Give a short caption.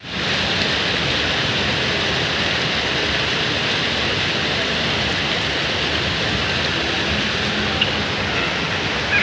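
Steady hiss of rain falling during a night thunderstorm.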